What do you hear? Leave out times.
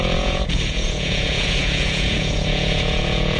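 Kawasaki Versys 650's parallel-twin engine pulling through the gears.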